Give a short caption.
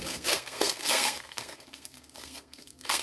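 Tissue paper being torn and crumpled by hand to unwrap a hardback book.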